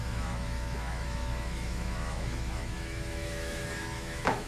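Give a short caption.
Andis five-speed electric dog clipper running with a steady hum as it shaves a dog's coat, with a few sharp clicks.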